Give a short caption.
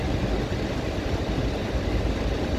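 Steady noise inside a car moving slowly through heavy rain: a low engine and tyre rumble on a wet road, under an even hiss of rain on the car.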